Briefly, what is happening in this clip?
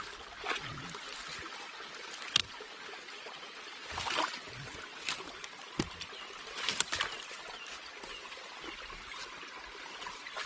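Dog splashing and pawing in a muddy woodland puddle and tugging at sticks, giving repeated short sharp splashes and cracks over a steady trickle of running water.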